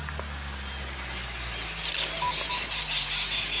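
Bird calling with many short, high chirps in quick runs, over a steady low hum.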